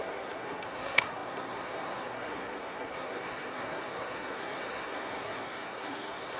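Christ car wash working on the car, heard from inside the cabin: water spray and a spinning polyethylene brush make a steady rushing noise. One sharp click comes about a second in.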